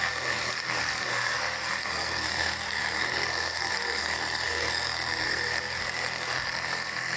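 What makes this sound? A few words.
chainsaw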